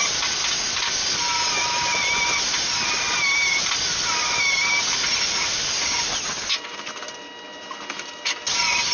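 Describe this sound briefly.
Handheld angle grinder's abrasive disc grinding the cut edges of steel square tubing to prep them for welding, a steady hissing grind.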